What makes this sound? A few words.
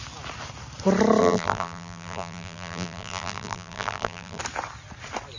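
goat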